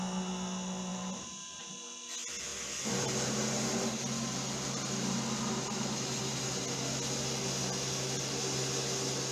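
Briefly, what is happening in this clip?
Homemade CNC router's 775 DC spindle motor running a 2.5 mm three-flute cutter through plywood.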